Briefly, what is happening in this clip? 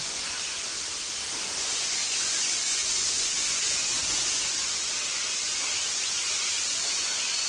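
Steady outdoor bush ambience: an even hiss strongest in the high range, with a few faint ticks.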